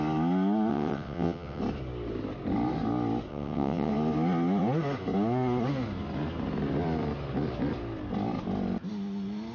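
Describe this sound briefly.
Two-stroke dirt bike engine revving hard and backing off again and again, its pitch climbing and falling as the throttle is opened and closed, with short drops in loudness between pulls.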